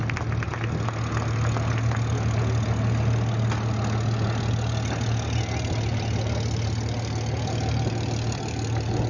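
Supermarine Spitfire Mk I's Rolls-Royce Merlin V12 engine running at low power as the fighter rolls out after landing, a steady low drone. It cuts off abruptly near the end.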